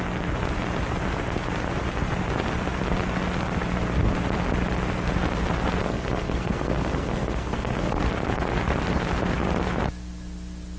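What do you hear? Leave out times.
Hiss and crackle of an old film soundtrack, with a steady low hum and scattered clicks and pops.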